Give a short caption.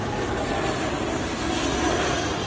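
Jet airliners on final approach passing low overhead in quick succession. The first is an Airbus A320-family jet whose turbofans whine and fall slowly in pitch as it goes over. After an abrupt cut, a Boeing 787's engines swell to a loud, steady roar.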